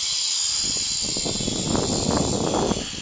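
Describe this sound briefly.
Syma X5 quadcopter's small motors and propellers running with a steady high whine.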